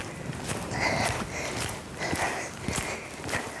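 A pony's hooves striking a sand arena surface: a run of unevenly spaced thuds, with a faint breathy sound about a second in.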